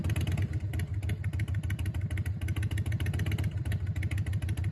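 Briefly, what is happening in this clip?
Harley-Davidson Wide Glide's air-cooled V-twin running while the bike stands still, its exhaust pulsing in a steady rapid beat.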